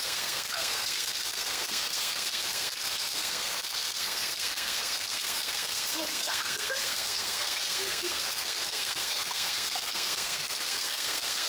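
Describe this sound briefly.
Heavy rain falling steadily on a flooded concrete yard and surrounding foliage, an even hiss.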